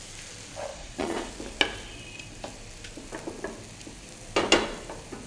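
Mushrooms, chopped onion and garlic sizzling in oil in a frying pan, with a spatula scraping and knocking against the pan as they are stirred. The loudest scrapes come about a second in and again about four seconds in.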